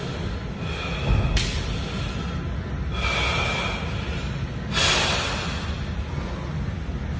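A bodybuilder breathing out hard three times, about a second apart each, some breaths with a faint whistle, from the strain of holding his posing shapes. A low steady hum runs underneath.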